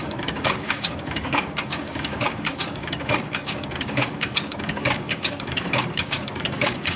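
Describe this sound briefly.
Rasch RUEA2 Neapolitan wrapping machine running with the outer wrap fed from a stack, its mechanism making a rapid, steady clatter of small clicks and ticks.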